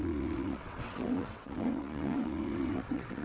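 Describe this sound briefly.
Dirt bike engine heard from on board, revving up hard and dropping back again and again, its pitch climbing with each burst of throttle and falling as it backs off.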